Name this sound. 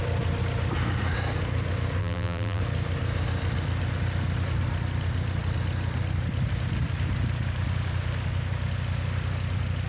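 aircraft engine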